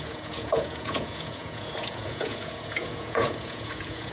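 Wooden spoon stirring a thick berbere-and-tomato sauce frying in a stainless steel pan, over a faint sizzle. The spoon knocks sharply against the pan twice, the louder just past three seconds in, with a few lighter taps between.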